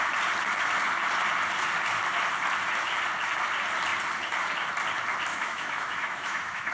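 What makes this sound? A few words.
applause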